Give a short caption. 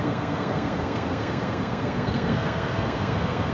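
Steady low rumble from an electric commuter train approaching from far off, mixed with wind on the microphone.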